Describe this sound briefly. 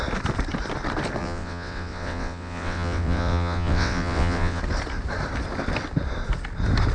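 Orbea Rallon enduro mountain bike descending a rough dirt-and-rock trail at speed: wind rushing over a helmet-mounted action camera's mic, tyres rumbling over the ground, and frequent knocks and rattles from chain and frame over the bumps.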